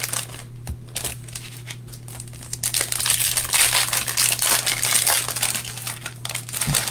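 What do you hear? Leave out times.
Foil wrappers of Optic basketball trading-card packs crinkling and tearing as they are ripped open by hand.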